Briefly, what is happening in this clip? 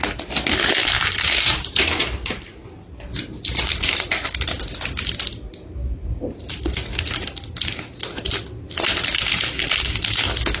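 Chocolate bar wrappers being torn open and crinkled by hand: plastic wrapper and gold foil rustling in irregular bursts with short pauses between.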